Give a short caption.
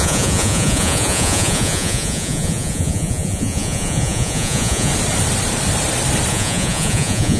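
Small sea waves breaking and washing up the shore.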